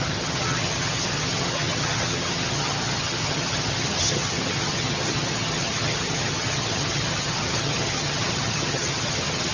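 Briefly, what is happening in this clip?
Steady hiss of the recording's background noise with a constant low electrical hum, and a few faint ticks.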